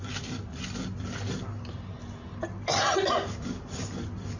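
Stone roller rubbed back and forth on a stone grinding slab (shil-pata), crushing mustard seeds and dried red chillies in short rasping strokes. A person coughs loudly about three seconds in.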